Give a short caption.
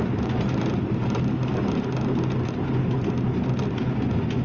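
Diesel railbus running at speed, heard from the driver's cab: a steady engine drone mixed with rumbling wheel-on-rail noise.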